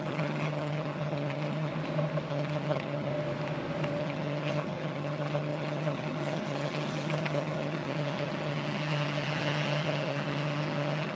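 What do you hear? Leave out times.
E-bike riding along a paved path: a steady hum with the rolling noise of the tyres, unchanging in pitch.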